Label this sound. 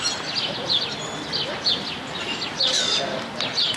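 bird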